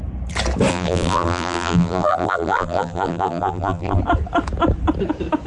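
A seal splashing at the surface as it lunges after fish, a sharp burst of splashing water about half a second in. Then a person laughing excitedly in quick, rapid bursts through the rest.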